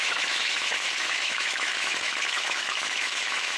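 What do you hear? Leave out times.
Food deep-frying in hot oil.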